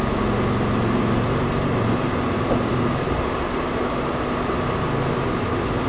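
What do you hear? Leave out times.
Steady hum of an induction cooktop's cooling fan, with mushroom gravy simmering in the pan.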